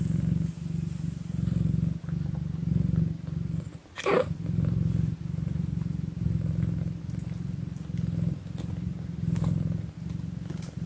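Scottish Fold cat purring softly in even pulses, one per breath. About a third of the way in the purr breaks briefly and there is a short high squeak.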